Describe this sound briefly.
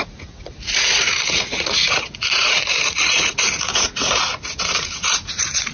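Scissors snipping through paper, cutting picture cards off a printed strip, with the paper rustling as it is handled. Faint, in uneven spells with short pauses between them.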